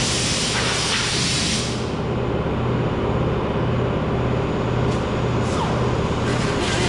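A pneumatic air tool on a compressed-air line hisses loudly for about two and a half seconds, then stops. Short bursts of air hiss follow near the end, over a steady low pulsing hum.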